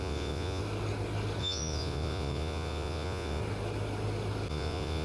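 A steady low mechanical hum, with a single faint high chirp about one and a half seconds in.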